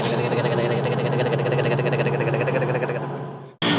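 A vehicle engine running steadily at an even pitch, with a fast, regular pulse. It fades away and the sound cuts off suddenly near the end.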